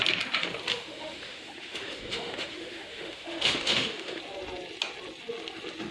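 Plastic bag crinkling as dried noodles are tipped into a pot of simmering broth, with a short louder crinkle about three seconds in and a few light clicks, over the faint bubbling of the broth.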